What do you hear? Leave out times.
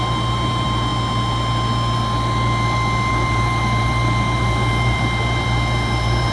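Steady low electrical hum under an even hiss, with a few thin, steady high-pitched whines and no change throughout.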